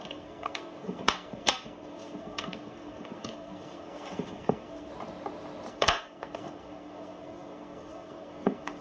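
Scattered small clicks and clinks of steel slip gauges being picked out of their wooden case and handled, the loudest about five and a half seconds in, over a steady low hum.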